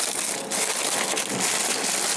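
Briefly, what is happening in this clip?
Plastic courier mailer bag crinkling and rustling as it is cut and pulled open by hand.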